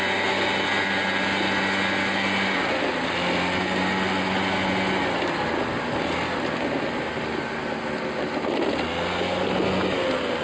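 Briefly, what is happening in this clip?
Piaggio Zip scooter engine running steadily under way, heard from on board.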